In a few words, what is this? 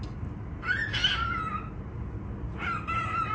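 cockatiel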